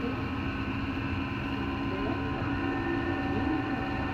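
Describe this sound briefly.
Tokyo Metro 03 series chopper-controlled subway car running between stations, heard from inside the motor car. A steady mix of rail and running noise with a constant electrical hum made of several held tones, and no clear rise or fall in pitch.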